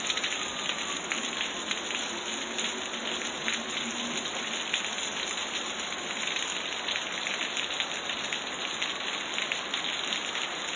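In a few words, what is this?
rain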